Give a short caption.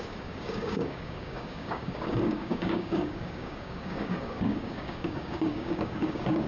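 Handling noises: scattered sharp knocks and clicks.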